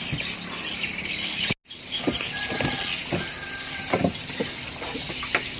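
Outdoor riverside ambience: a steady high-pitched insect hiss with a few faint chirps. Several soft knocks on wooden raft planks come as someone moves about on them, and the sound cuts out for a moment about one and a half seconds in.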